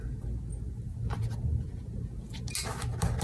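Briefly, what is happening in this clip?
Lasting pliers gripping and pulling a leather shoe upper over a shoe last.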